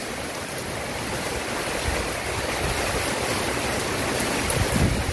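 Heavy rain pouring steadily in strong, gusting wind, with a swell of low rumble about four and a half seconds in.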